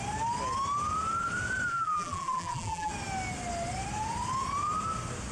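Police escort car's siren wailing, its pitch gliding slowly up and down, about two seconds each way, over the steady rumble of passing cars.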